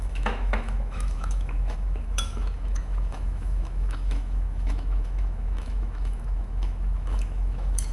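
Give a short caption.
Close-miked chewing and crunching of crispy fried turmeric rice and shredded chicken, with scattered light clicks of spoons and chopsticks against ceramic bowls, over a steady low hum.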